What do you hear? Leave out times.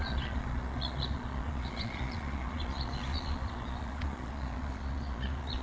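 Small birds chirping in short, scattered high calls over a steady outdoor background with a low rumble and a faint steady hum.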